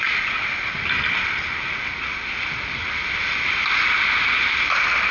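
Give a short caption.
Ice hockey skate blades scraping and carving on the ice, with sharp clacks of sticks and puck now and then.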